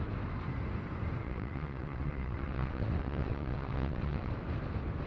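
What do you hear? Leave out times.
Wind rushing over the microphone together with road noise from moving fast along an asphalt road.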